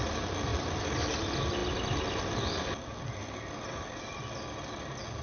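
A steady mechanical rumble, like a vehicle engine running, under repeated short high bird chirps. The whole sound drops a little in level about three seconds in.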